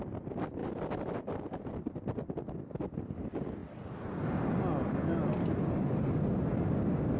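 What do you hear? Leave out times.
Wind buffeting the microphone in crackling gusts.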